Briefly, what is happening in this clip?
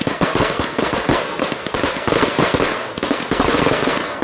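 Fireworks finale barrage: rapid, overlapping bangs and crackling from many shells and multi-shot cakes bursting at once, with no let-up.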